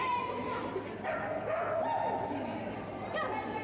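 A dog barking a few times over the chatter of people.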